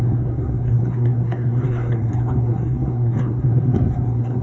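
Steady low room hum, with a few faint ticks and rustles from an elastic emergency bandage being threaded into its plastic pressure bar.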